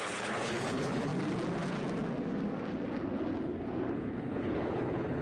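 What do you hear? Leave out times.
Four USAF Thunderbirds F-16 Fighting Falcon jets passing over in formation: a loud jet roar.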